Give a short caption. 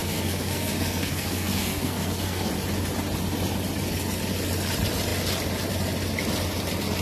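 A flooded river's fast brown water rushing steadily, a continuous even noise with a deep low rumble.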